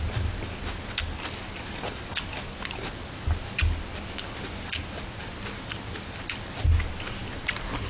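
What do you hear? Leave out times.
Close-miked chewing and mouth sounds of a person eating with chopsticks, with scattered short clicks and a few low thumps.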